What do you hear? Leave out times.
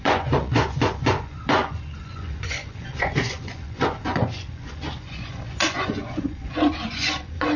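A steel skimmer ladle and spoon clinking and scraping against a metal cooking pot, in quick runs of light knocks, as salt is added and stirred into a thin gravy before it comes to the boil.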